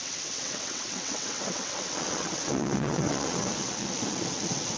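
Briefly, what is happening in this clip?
Heavy rain pouring steadily in a thunderstorm, with two claps of thunder.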